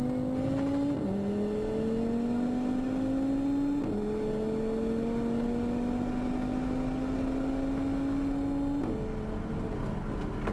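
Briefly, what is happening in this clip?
2018 Audi RS3's turbocharged five-cylinder on a stage 2 flex-fuel tune, heard from inside the cabin at full throttle on track.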